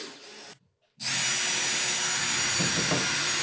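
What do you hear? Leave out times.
Cordless drill/driver driving wood screws through a metal table leg's foot plate into a hard maple tabletop.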